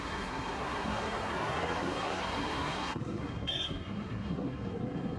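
Street traffic noise, an even hiss of road sound, which changes abruptly about two and a half seconds in to a low rumble of wind on the microphone. Just after the change comes a brief vehicle horn toot.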